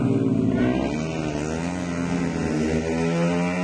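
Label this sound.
motorcycle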